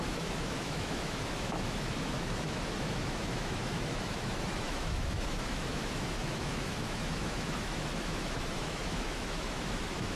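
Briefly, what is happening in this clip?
Steady rushing of a mountain creek's cascades and waterfall, an even hiss of water that neither rises nor falls. A few faint knocks sound over it.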